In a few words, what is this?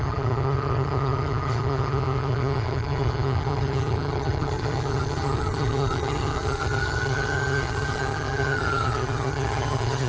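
train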